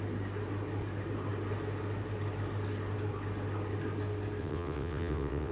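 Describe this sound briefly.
Steady low hum of marine aquarium pumps and equipment running, with a fainter constant higher tone above it and a faint wash of circulating water.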